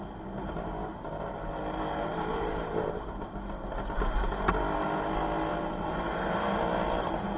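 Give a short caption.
WSK 125 motorcycle's two-stroke single-cylinder engine running under way, revving up and down as the throttle opens and closes, with a few short drops in revs along the way.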